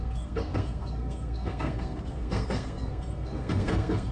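Running sound of a Maizuru Line train heard on board: a steady low rumble with a faint steady tone over it, and wheels knocking over rail joints, heaviest a little under four seconds in.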